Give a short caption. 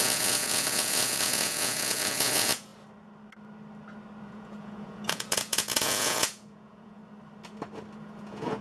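MIG welding arc laying a bead to build up broken gear teeth on a gear preheated to around 600 degrees.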